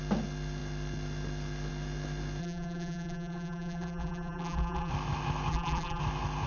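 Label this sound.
mains hum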